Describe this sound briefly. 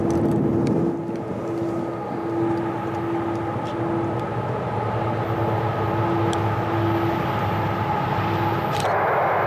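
Approaching freight train led by GE AC4400CW-series diesel locomotives.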